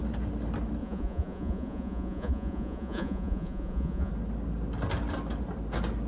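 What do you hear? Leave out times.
JCB backhoe loader's diesel engine running steadily.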